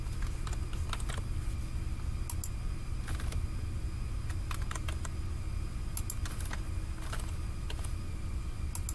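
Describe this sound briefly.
Typing on a computer keyboard: scattered, irregular key clicks over a steady low hum.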